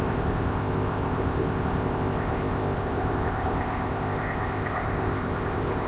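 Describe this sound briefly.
Helicopter circling overhead, its rotor making a steady low drone with a fast rhythmic throb.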